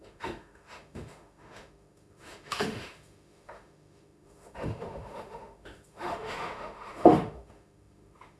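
IKEA LACK shelf being slid onto the metal rods of its wall bracket: a few light knocks, then scraping and rubbing of the shelf on the rods. A sharper knock about seven and a half seconds in is the loudest sound, as the shelf comes to sit on the wall.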